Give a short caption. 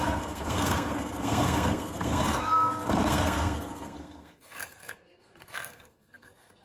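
Drill press boring a wide, flat-bottomed hole into a laminated hardwood block, the cutting noise swelling and dipping as the bit is fed into the wood.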